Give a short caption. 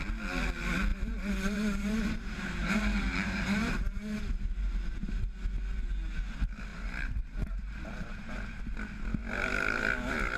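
Motocross bike engine heard from the rider's own bike, revving hard and falling away again and again as the throttle opens and closes through the turns and straights, over a steady low rumble of wind on the microphone.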